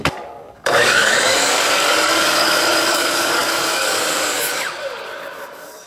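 DeWalt sliding miter saw starting up about half a second in and cutting through a wide solid maple board, a steady sawing sound for about four seconds. Then the trigger is released and the blade winds down, falling in pitch and fading.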